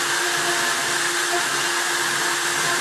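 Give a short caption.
Handheld router mounted as the spindle of a homemade CNC machine, running with a steady high motor whine while its bit carves lettering into a wooden plank.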